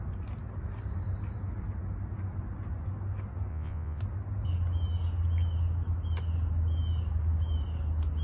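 Insects trilling steadily over a low, steady rumble. From about four and a half seconds in, a short falling chirp repeats about twice a second and the rumble grows heavier.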